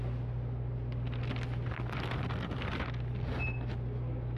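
Paper flyer crinkling and rustling in hand for about two seconds, over a steady low hum. One short high beep comes near the end.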